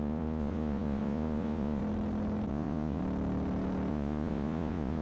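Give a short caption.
Triumph Scrambler 1200 XC's 1200 cc parallel-twin engine running steadily at cruising speed, over a low rush of wind and road noise.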